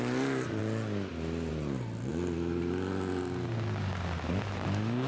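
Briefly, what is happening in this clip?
Talbot Sunbeam Lotus rally car's four-cylinder engine revving hard through the gears, its pitch climbing and dropping many times as it shifts and lifts off.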